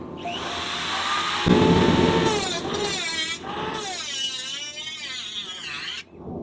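Small handheld electric grinder starting up about half a second in and running against the steel refrigerator cabinet, its whine wavering up and down in pitch as it bites the metal. It drops out briefly near the end, then picks up again.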